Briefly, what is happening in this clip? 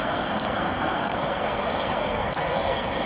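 Steady outdoor insect drone, cricket-like.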